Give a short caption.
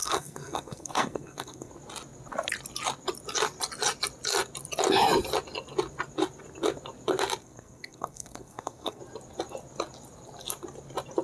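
A person chewing food by mouth.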